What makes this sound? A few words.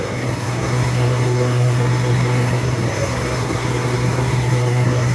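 machine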